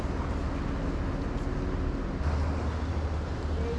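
Steady low rumble of wind on the microphone and sea washing against the rocks, with a faint steady hum that fades out about halfway through.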